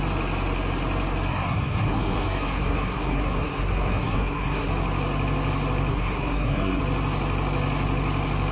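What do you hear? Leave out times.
Zetor Forterra 140 HSX tractor's four-cylinder diesel engine running steadily while it powers a forestry trailer's hydraulic crane. A few short knocks come as the grapple takes logs and sets them on the load.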